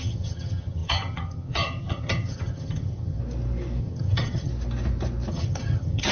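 Light metallic clicks and clinks of a socket and tool being set on a suspension bolt. About five and a half seconds in, a red cordless power tool runs in one loud, short burst as it turns out the bolt holding the ball joint to the steering knuckle.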